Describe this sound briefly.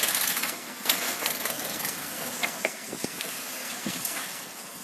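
Unladen Toyota forklift's engine running at high revs while its drive wheels spin and slip on a steel grating ramp, a sign of poor grip with no load.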